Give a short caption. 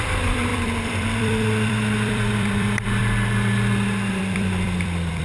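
Arctic Cat snowmobile engine running under way, heard from the rider's seat with rushing wind and track noise.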